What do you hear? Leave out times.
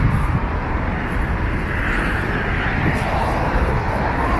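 City street ambience.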